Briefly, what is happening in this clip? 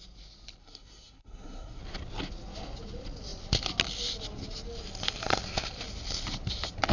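Fingers crushing molded baking soda domes and rubbing the loose powder.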